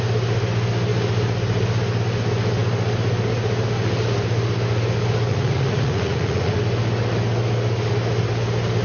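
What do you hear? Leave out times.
Motorboat engine running hard at a steady pitch, with water rushing past the hull and wind noise over it.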